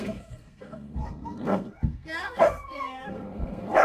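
A dog whining in excitement at a squirrel just outside the window glass, a run of high cries sliding up and down in pitch past the middle.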